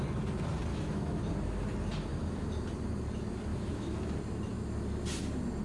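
City transit bus running steadily, heard from inside the cabin: a low engine and road rumble with a couple of faint rattles. A sudden loud hiss starts near the end.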